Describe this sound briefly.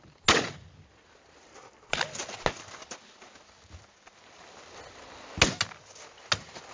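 Double-barrelled shotguns firing about a dozen shots at uneven intervals. Some are loud and close with a short echo, others are fainter and farther off, and several come in quick pairs, one barrel after the other.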